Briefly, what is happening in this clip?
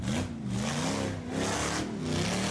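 A tube-frame off-road buggy's engine revving up and down over and over as it climbs a steep dirt hill.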